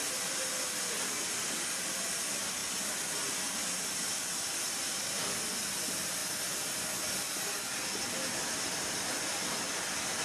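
S160 2-8-0 steam locomotive coasting slowly past, with a steady hiss of escaping steam.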